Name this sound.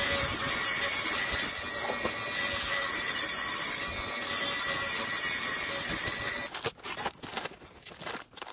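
bench grinder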